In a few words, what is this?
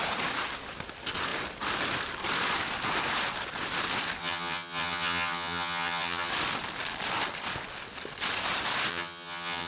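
plastic tarp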